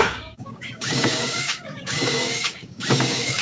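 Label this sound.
cordless drill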